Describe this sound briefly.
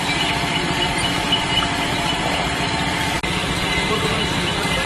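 Steady outdoor background noise: a low rumble with faint, repeated bird chirps.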